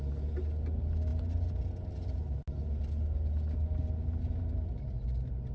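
Car engine and road rumble heard from inside the cabin while driving, steady and deep, cutting out for an instant about halfway through.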